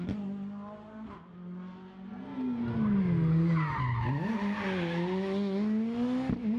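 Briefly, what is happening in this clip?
Rally cars at full throttle on a tarmac special stage, passing one after another. Engine notes climb through the gears and drop when the driver lifts, with a few sharp pops and some tyre noise in the corners.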